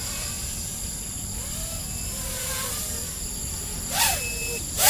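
Racing quadcopter on Dalprop T5051C propellers flying overhead, its faint motor whine rising and falling in pitch as the throttle changes, with two short louder swells near the end.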